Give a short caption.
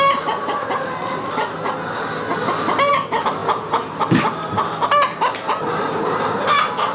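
A large flock of brown hens clucking, many short calls overlapping without a break, as they crowd around the feeder while feed is poured in.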